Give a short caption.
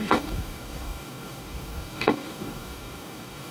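Kitchen knife chopping down onto a cutting board.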